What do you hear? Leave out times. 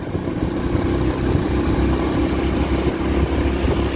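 Motor vehicle on the move: a steady engine hum under road and wind noise.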